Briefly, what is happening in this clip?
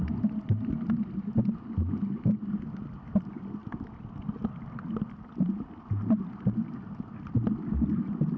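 Underwater sound from a camera held below the surface: a loud, steady, muffled rumble and gurgle of moving water, with scattered faint clicks throughout.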